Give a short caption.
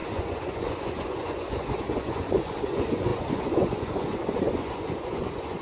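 Gulf surf washing steadily onto a shallow sandy beach, with wind buffeting the microphone as a low rumble.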